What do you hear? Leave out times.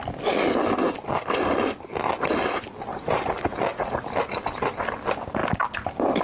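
Close-miked eating of jjamppong jjageuli, a spicy seafood noodle stew.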